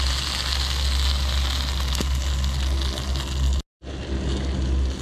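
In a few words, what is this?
frying meat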